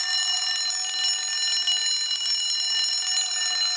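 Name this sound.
alarm clock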